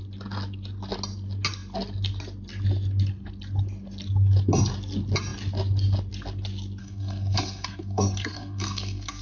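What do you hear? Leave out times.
A fork clinking and scraping against a bowl in many short, irregular knocks while noodles are eaten, over a low steady hum.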